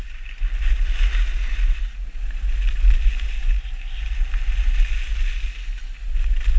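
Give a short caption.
Wind buffeting an action camera's microphone during a fast ski run downhill, a heavy low rumble that swells and dips, with the hiss of skis sliding over packed snow.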